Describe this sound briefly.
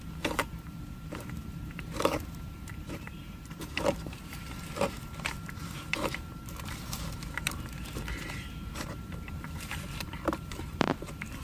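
Young sulcata tortoises biting and crunching pieces of raw carrot.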